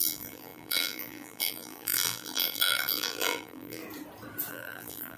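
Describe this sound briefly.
Metal spoons and forks clinking and scraping against ceramic plates in quick, irregular taps as noodles are scooped up and eaten.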